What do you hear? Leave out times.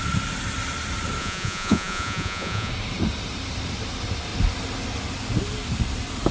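Automatic car wash heard from inside the car.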